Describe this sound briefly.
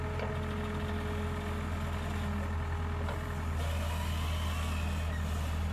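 Heavy diesel engine machinery running steadily with a deep, continuous drone.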